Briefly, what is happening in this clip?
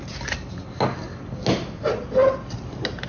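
Handling noise of a cylindrical watch box being unpacked: the lid and foam pad taken off and the watch lifted out, with scattered light knocks, clicks and short rustles.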